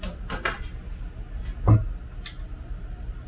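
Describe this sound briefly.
Metal spoon clinking and scraping against a mixing bowl and a metal muffin tin as batter is spooned into the cups: irregular sharp taps and clicks.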